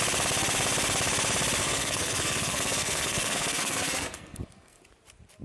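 Airsoft AK-pattern rifle firing one long full-auto burst, a fast even rattle lasting about four seconds, very loud close to the microphone. It stops abruptly, leaving softer scattered clicks and knocks.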